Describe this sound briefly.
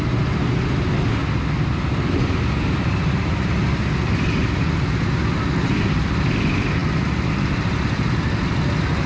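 Go-kart's small engine running steadily, heard close up from the driver's seat.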